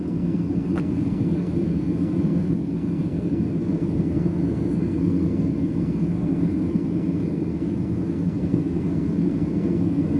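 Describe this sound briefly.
Steady cabin drone inside a Boeing 737-800 airliner on approach with its flaps extended: the CFM56-7B turbofan engines and the airflow over the airframe make an even, low rumble that does not change.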